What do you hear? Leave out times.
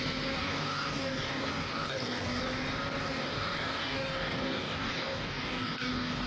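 Diesel engine of a JCB 3DX backhoe loader running steadily at an even pitch.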